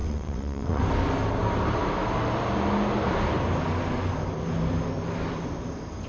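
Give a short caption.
A passing vehicle.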